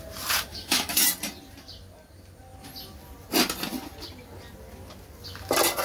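Metal cookware being handled: aluminium pots and a wok clank and clatter in a few separate knocks, with a longer run of clattering near the end.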